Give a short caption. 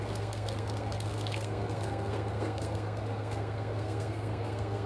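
A plastic snack wrapper crinkling, with small clicks and eating noises as food is unwrapped and eaten, over a steady low hum.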